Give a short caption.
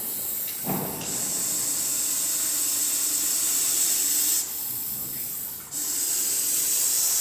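Russell's viper hissing defensively, a series of long, loud hisses one after another with short pauses between, from an angry snake that is cornered.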